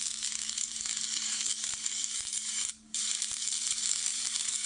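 Stick-welding arc from a 3.25 mm rod electrode burning on thick flat steel: a steady, dense crackle and sizzle that drops out for a moment about three seconds in, then runs on. The arc runs smoothly and fluidly because the workpiece is already hot.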